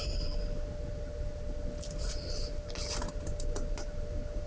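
Tarot cards clicking and sliding against each other as the deck is fanned out by hand: a soft scrape about two seconds in, then a quick run of light clicks near the end.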